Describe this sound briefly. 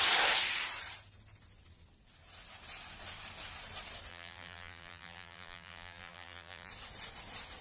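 Long-handled stiff-bristled brush scrubbing a wet, soapy pile carpet.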